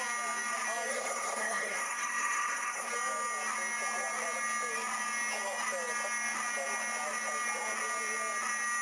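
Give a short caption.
Building fire alarm sounding continuously with a steady, unbroken buzzing tone, set off by smoke from food burning on a stove.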